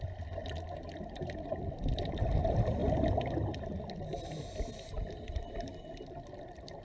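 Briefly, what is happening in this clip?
Underwater scuba-diving sound: the muffled rushing and bubbling of divers' exhaled bubbles from their regulators.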